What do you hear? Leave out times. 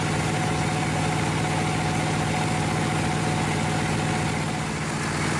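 Vertical bandsaw sawmill running: a steady machine drone with a constant hum.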